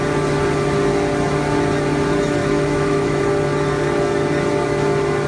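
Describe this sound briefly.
Corrugated board production line running: a loud, steady machine drone with several unchanging hum tones over a constant mechanical noise.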